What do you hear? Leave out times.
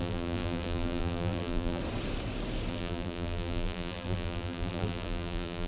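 Car driving on a wet road in heavy rain, heard from inside the cabin.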